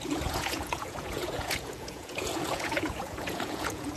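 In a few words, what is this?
kayak paddle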